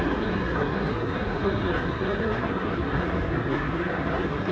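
An engine running steadily at an even pitch: a low hum with a few steady tones over it.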